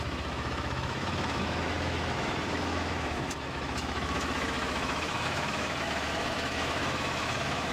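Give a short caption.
Arctic Cat Prowler 700 XTX side-by-side's single-cylinder engine running steadily, its note shifting up and down a few times as the machine is moved into position.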